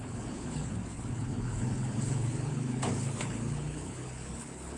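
A low engine hum that swells and then fades, with two sharp clicks a little after three seconds in.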